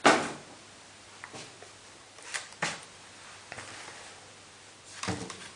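Packaging being handled as a graphics card is lifted out of its foam insert in a cardboard box. A sharp rustle and scrape comes just after the start, a few light clicks and taps follow, and another burst of rustling handling comes near the end.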